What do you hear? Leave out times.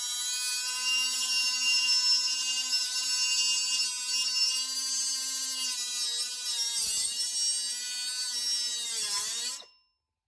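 Milwaukee cordless cut-off tool's abrasive wheel whining at high speed as it cuts into stainless steel exhaust pipe.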